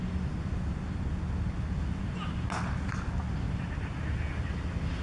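Cricket bat striking the ball: one sharp crack about two and a half seconds in, followed by a smaller click, over a steady low background rumble.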